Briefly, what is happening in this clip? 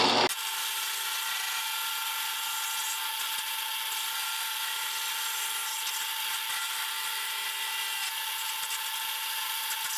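Harbor Freight drill press, converted to a mill, spinning a small ball-shaped carving burr at high speed as it cuts into the bowl of a wooden spoon.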